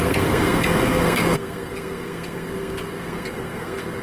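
Pendulum clock movement ticking from its escapement, an even tick and tack about twice a second. Faint, and fainter still after about a second and a half.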